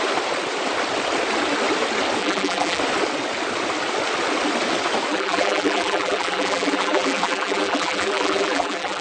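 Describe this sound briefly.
Steady rushing of running water, an even hiss with no break and little low rumble.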